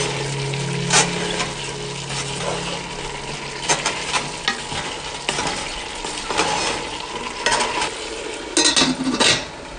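Wooden spoon stirring chopped vegetables into sizzling ground beef in a metal pot, with scattered scrapes against the pot. A quick run of loud metal clacks comes about eight and a half seconds in as the lid goes on.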